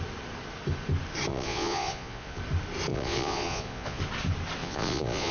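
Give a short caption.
Large chef's knife slicing cucumbers lengthwise on a wooden cutting board.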